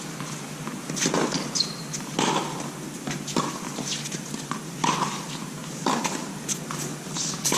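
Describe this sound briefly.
Tennis balls struck by racquets and bouncing on a hard court in a rally.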